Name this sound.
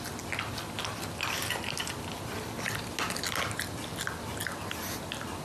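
dog eating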